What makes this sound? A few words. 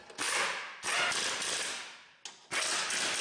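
power ratchet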